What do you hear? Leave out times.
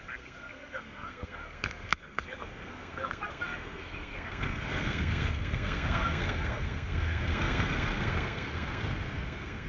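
Honda SH300 scooter's single-cylinder engine running on the move, with wind rushing over the microphone.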